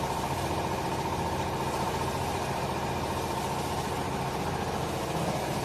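A machine running steadily in the background: an even, engine-like hum with a fine steady pulse that does not change.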